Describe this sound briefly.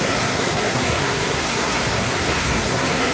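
Mountain waterfall: a steady, even rush of falling water that holds the same level throughout.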